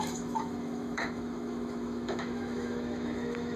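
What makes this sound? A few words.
dishes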